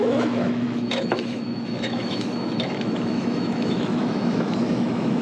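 Steady hum of running refrigeration equipment: one low steady tone with a faint high whine over it, and a few sharp clicks about a second in.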